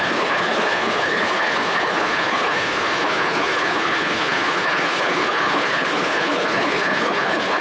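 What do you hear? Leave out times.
O gauge three-rail model train running steadily, heard up close from a car riding in the train: the continuous rolling rumble of its wheels on the track, with a faint steady whine above it.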